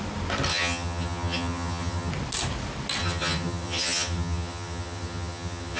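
Small plastic Lego pieces clicking and clattering as they are handled: one sharp click a little under two and a half seconds in, then a few lighter clicks and a short rattle over the next second and a half.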